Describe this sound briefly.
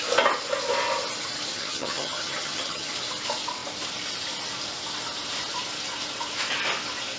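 Kitchen tap running steadily into a sink.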